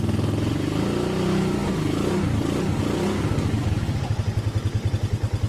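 Rusi DL150's single-cylinder engine running in first gear, the throttle opened about half a second in so the pitch rises and falls for a few seconds before settling back to an even putting. The owner calls its flat-slide carburetor and piston noisy.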